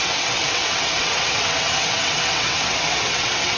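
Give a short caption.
American-made band saw blade on a band sawmill cutting lengthwise through a rotten Johar log, a steady unbroken hiss of the blade in the wood.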